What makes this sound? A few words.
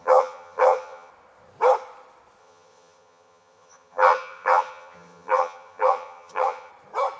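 dog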